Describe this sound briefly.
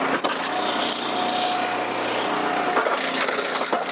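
Commercial hydraulic log splitter forcing northern red oak through a box wedge, the wood cracking and splintering continuously over the machine's steady running. A thin steady whine drops out and returns several times.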